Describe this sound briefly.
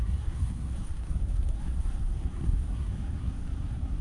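Volvo MCV Evora single-decker bus heard from inside the passenger cabin while driving: a steady, loud low rumble of engine and road noise.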